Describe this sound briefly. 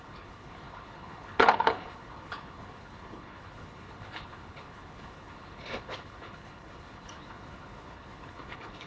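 Hand tools and metal parts clinking and clanking against an engine on a stand.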